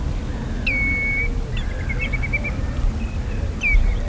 Port Carlisle, Cumbria, UK - Island Walk
walking over shingle beach on the "island" - the old harbour wall of Port Carlisle.
Many seabirds in background. ST350 mic. Binaural decode.
England, United Kingdom, European Union, 24 April 2013